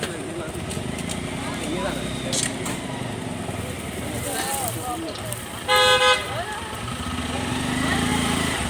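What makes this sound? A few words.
vehicle horn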